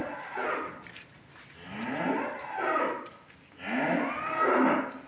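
Brahman-cross (BX) cattle mooing: three long, drawn-out moos that rise and fall in pitch, one after another.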